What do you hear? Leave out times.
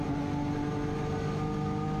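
Turbocharged Hyundai Genesis race car's engine under hard acceleration.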